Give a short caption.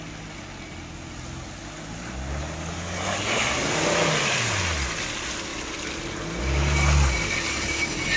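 Volvo XC70 D5 turbodiesel engine revving up and down repeatedly as the car drives through deep mud and water. Its off-road tyres churn and splash the muddy water.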